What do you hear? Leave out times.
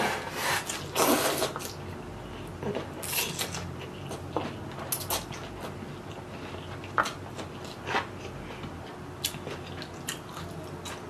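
Close-miked eating of rice vermicelli noodles with bean sprouts and greens: many short wet mouth clicks and chewing smacks, with a few longer slurps.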